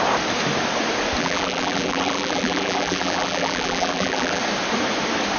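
A steady, even rushing noise, with a few faint ticks.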